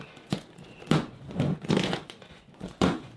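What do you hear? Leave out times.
An airsoft rifle magazine scraping and slitting through packing tape on a large cardboard box.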